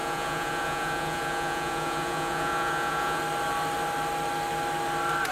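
Wood lathe running at steady speed, its motor giving a steady whine with several tones over a noisy hum while the spinning workpiece is worked by hand. About five and a half seconds in there is a click and the whine falls in pitch and fades as the lathe is switched off and spins down.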